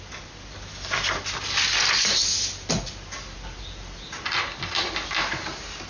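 A loose sheet of paper rustling and swishing as it is handled and tossed, loudest about two seconds in, followed by a single sharp tap and then a few softer paper rustles.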